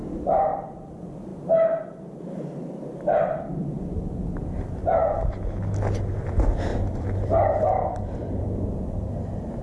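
A dog barking, about five short single barks spaced a second or two apart, with a low steady hum coming in about five and a half seconds in.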